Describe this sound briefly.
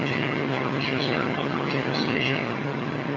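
New York City subway train standing at the platform, its onboard equipment giving a steady low hum.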